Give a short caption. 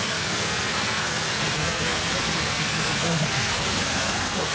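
Heavy rain pouring onto a wet asphalt road: a steady, dense hiss of drops hitting the surface.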